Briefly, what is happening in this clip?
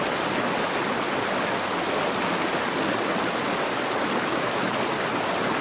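Steady, unbroken rushing-water noise like a flowing stream, serving as the masking bed of a subliminal track with affirmations embedded beneath it.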